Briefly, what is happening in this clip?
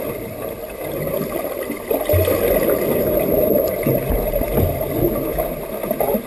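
Muffled underwater water noise heard through a GoPro's waterproof housing.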